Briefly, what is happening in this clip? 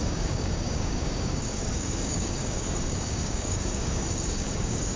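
Steady high-pitched chorus of rainforest insects over the constant hiss and low rumble of a trail camera's microphone.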